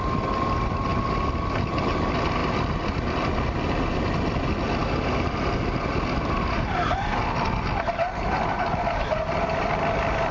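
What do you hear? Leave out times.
Go-kart engine running hard on track.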